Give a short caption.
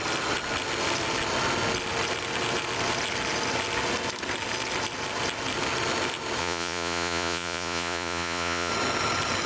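Radio-controlled truck driving on asphalt, heard from a camera mounted on it.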